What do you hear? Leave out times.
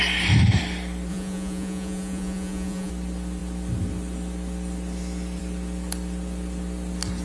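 Steady electrical mains hum on the courtroom audio feed.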